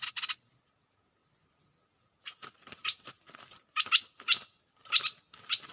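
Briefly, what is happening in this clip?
Birds chirping.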